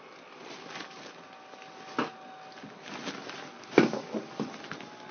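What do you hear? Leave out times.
Small battery-powered blower fan of an inflatable reindeer running with a steady whine as the figure fills with air.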